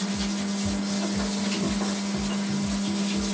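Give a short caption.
Water spraying from a handheld shower head onto a wet dog's coat, rinsing off shampoo: a steady hiss of spray with a steady low hum underneath.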